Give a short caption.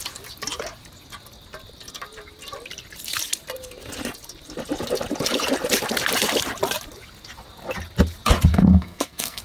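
Water splashing and sloshing in irregular bursts as a steel pot is rinsed by hand.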